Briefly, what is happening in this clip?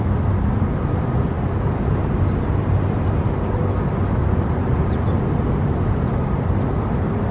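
Steady low rumble of motor vehicles with a faint constant hum, unbroken and even in level.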